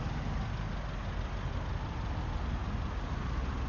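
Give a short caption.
Road traffic close by: cars running and passing in the street, a steady low rumble with no distinct single event.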